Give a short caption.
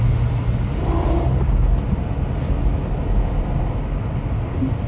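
Steady low rumble of a car cabin's ambience.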